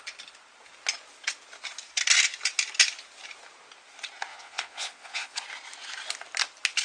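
Stiff clear-plastic blister packaging crackling and clicking in irregular sharp snaps as it is handled and worked open.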